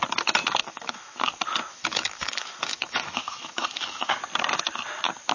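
Rapid, irregular clicks and taps of a handheld camera being handled and set up, over a faint steady high-pitched hum.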